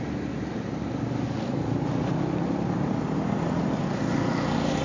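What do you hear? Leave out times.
Road traffic: vehicles pass by several times, each one a falling sweep of engine and tyre noise, over a steady low engine hum.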